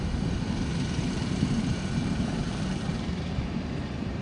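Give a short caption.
Diesel generator in a Duronto Express luggage-brake-and-generator car running with a steady low mechanical drone.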